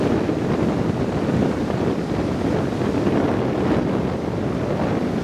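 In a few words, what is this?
ocean waves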